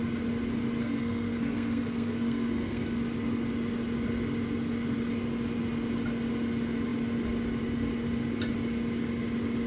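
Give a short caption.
Air fryer's fan motor running with a steady hum, not shutting off at its knob.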